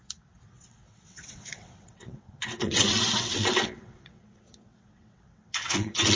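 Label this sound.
power drill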